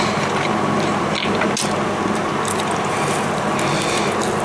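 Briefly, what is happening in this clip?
Close-up eating sounds: a person chewing fried chicken and picking the meat apart with the fingers over a paper wrapper.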